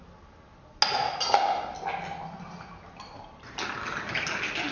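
A glass bottle clinking against a steel jigger about a second in, then liquid running from the bottle's pour spout into the steel jigger, louder near the end.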